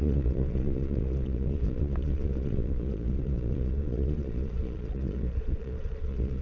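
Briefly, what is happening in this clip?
Steady wind buffeting the microphone, with road rumble from a Xiaomi Mi Scooter Pro 2 riding over rough asphalt.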